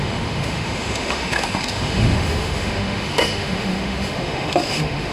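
Handling noise from an electric scooter being turned over and worked on: a sharp knock about three and a half seconds in and a smaller click just before five seconds.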